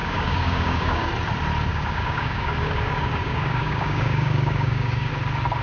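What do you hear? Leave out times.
Street traffic.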